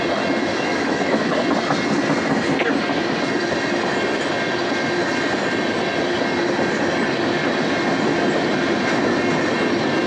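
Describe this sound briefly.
Freight train cars, tank cars and covered hoppers, rolling steadily past with a continuous rumble and clatter of wheels on rail.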